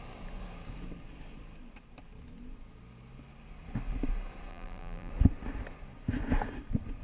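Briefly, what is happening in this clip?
Off-road 4x4 engines running at low revs on a rutted mud track.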